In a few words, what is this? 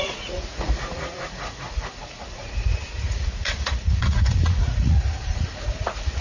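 chicken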